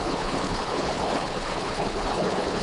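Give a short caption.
Steady rushing of water, with a few faint sharp knocks as a machete cuts into a banana stalk.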